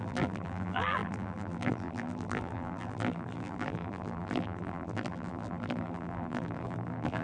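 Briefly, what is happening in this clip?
Pro scooter rider doing barspins nonstop.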